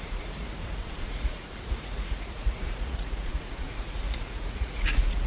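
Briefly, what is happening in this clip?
Footsteps on limestone rock and loose gravel.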